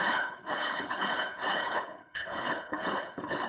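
Dog licking a ceramic plate on a tiled floor, its tongue rasping over the plate and the plate scraping on the tiles in repeated strokes, about two a second, with a brief break about two seconds in.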